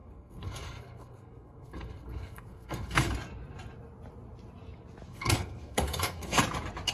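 Handling sounds from an aluminium pressure cooker. Soft rustling as a damp cotton cloth is tucked over potatoes inside the pot, then a run of sharp metal scrapes and knocks near the end as the cooker is shifted on the stove.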